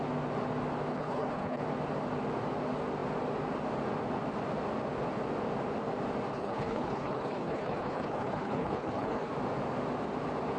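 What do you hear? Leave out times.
Interior running sound of a Suzuki Every kei van with Auto Gear Shift cruising at highway speed on a wet road: steady tyre and road noise with the low hum of its 660 cc three-cylinder engine and drivetrain.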